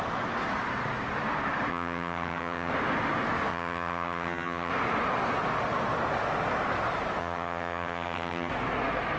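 Steady outdoor background noise: an even rush with no distinct events, of the kind heard from distant traffic.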